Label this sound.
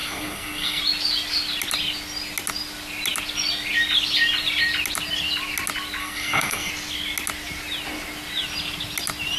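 mouse click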